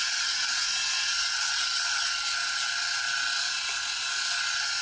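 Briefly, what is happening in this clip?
Sejoy cordless three-head rotary electric shaver running with a steady whir as it is moved over facial stubble, shaving dry without shaving cream.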